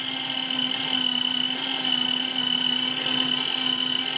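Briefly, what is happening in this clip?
A few faint taps over near silence.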